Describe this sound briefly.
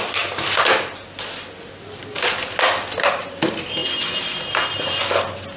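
Stiff cartridge paper crinkling and crackling in irregular bursts as it is folded inward over a wire ring and the paper tube is handled, with a few light taps.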